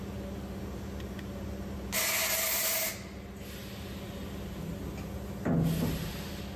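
Hardinge VMC-600 carrying out an automatic tool change: two hisses of compressed air, each about a second long and some four and a half seconds apart, with a clunk between them, over the machine's steady hum.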